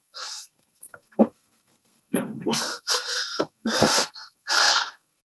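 A person breathing hard from exertion during shoulder taps, a run of short, quick breaths from a little before halfway on.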